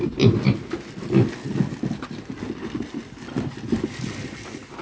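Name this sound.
pig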